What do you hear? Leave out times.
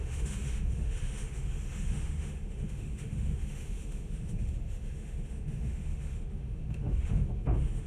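Moving train running.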